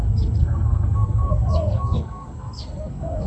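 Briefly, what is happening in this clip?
Spotted doves cooing in runs of short, low, repeated notes, with small birds chirping high above them, over a low rumble.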